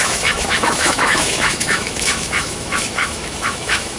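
Ducks quacking softly and faintly in a quick series, about two or three calls a second.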